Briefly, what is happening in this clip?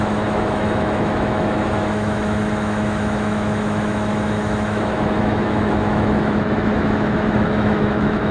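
Motor and propeller of a SkyClimber FPV model plane running in flight: a steady hum over an even wash of wind noise.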